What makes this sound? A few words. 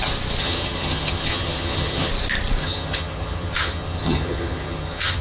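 clicks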